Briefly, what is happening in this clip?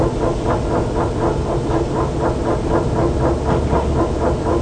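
Montgomery Ward Signature 2000 top-load washer running with a steady hum and a fast, even pulse, with a few faint high squeaks now and then.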